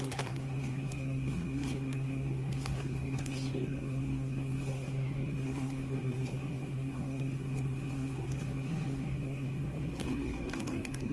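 Steady low electrical hum of a supermarket refrigerated display case, with a faint high tone over it. A few light clicks and crinkles come as plastic-wrapped cheese packs are handled.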